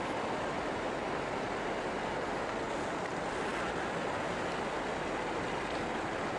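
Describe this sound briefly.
Isuzu V-Cross pickup's engine running as it drives through a shallow, rocky river, over the steady rush of flowing water.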